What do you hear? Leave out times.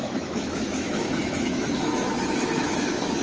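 Freight train cars rolling past: a steady rumble and clatter of steel wheels on the rails.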